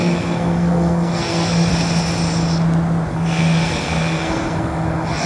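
Slow, audible breaths in and out through one nostril during alternate nostril breathing, a nasal hiss that rises and falls with each breath, about a second and a half each, with short pauses between. A steady low hum runs underneath.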